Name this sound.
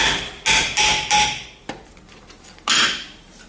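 hammer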